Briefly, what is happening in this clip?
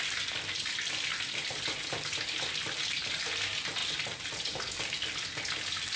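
Pork leg deep-frying in hot oil in an aluminium wok: a steady sizzle with constant sharp crackles and pops as the skin crisps. The sizzle eases a little after the midpoint.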